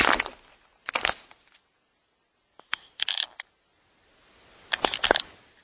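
Short bursts of clattering and knocking as tools and gear are handled among metal tools: one at the start, one about a second in, one around three seconds in, and one near the end.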